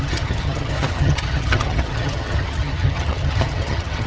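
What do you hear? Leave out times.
Wind buffeting the mountain bike's handlebar-mounted camera microphone over a steady rumble of knobby tyres rolling on a dirt trail. Scattered sharp clicks and rattles come from the bike jolting over the rough ground.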